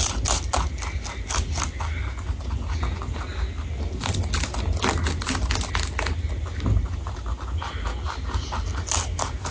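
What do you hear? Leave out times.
Baby rabbits chewing cabbage leaves: faint crunching and tearing bites in quick runs, over a low steady hum.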